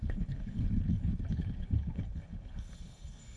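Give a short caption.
Scuba diver breathing through a regulator underwater.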